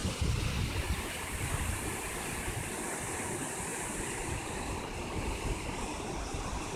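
Steady rushing of a tall waterfall plunging down a rock face into a pool.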